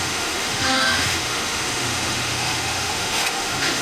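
Steady background machine hum, with a single sharp click about three and a half seconds in.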